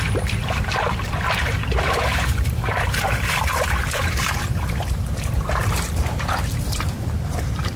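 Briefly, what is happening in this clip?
Irregular splashing and sloshing of shallow muddy water as someone wades through it barefoot, with water trickling, over a steady low rumble.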